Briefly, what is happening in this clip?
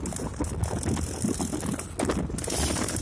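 Road rumble with rapid rattling and clatter from moving vehicles and a horse trotting alongside, drawing a two-wheeled racing sulky.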